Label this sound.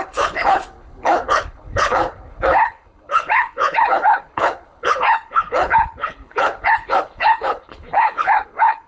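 dog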